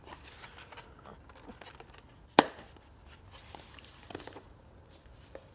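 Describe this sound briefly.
Leatherwork handling sounds on a marble tabletop: scattered small clicks and taps of hand tools and strap parts.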